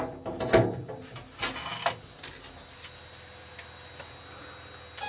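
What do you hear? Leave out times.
Metal lathe cutting a steel housing.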